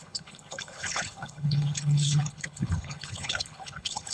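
Water dripping and trickling off a wet gill net as it is hauled hand over hand into a wooden outrigger boat, with scattered small ticks of net and wood. A short low hum comes twice about two seconds in, followed by a dull knock.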